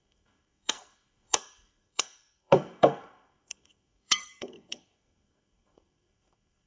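Five sharp metal knocks less than a second apart, the last two heavier, from a hook spanner working the bearing nut on a centrifugal pump shaft. Then a metal clink with a brief ring and two lighter clinks as the nut and lock ring come off.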